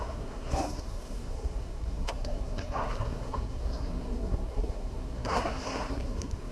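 Hooked largemouth bass splashing and thrashing at the water's surface beside a small boat, in several separate splashes.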